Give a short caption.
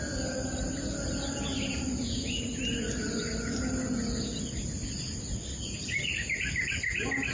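Wild birds chirping and calling over a steady high drone of insects.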